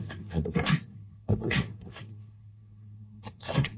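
A torque driver with a socket turning the steel screws of a scope ring mount tight, giving a few short, faint scrapes and clicks of metal on metal.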